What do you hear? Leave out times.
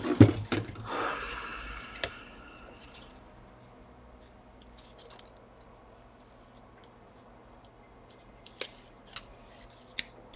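Gloved hands handling plastic laptop parts.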